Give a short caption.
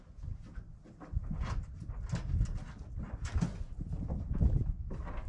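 Draft horses shifting and walking on frozen, straw-strewn ground, irregular hoof knocks and thuds throughout, with stretches of low rumble.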